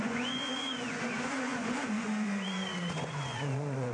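Skoda Fabia S2000 rally car's 2.0-litre naturally aspirated four-cylinder engine running hard at high revs. Its note sinks over the second half as the car slows, then rises sharply again near the end.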